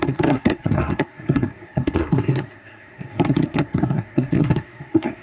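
Typing on a computer keyboard: quick runs of keystrokes with a short pause about halfway, over a steady electrical hum.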